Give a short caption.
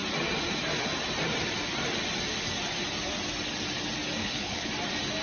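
Steady drone of a running plastic sheet extrusion line: the extruder's electric drive motor and feed equipment running, with a faint steady hum underneath.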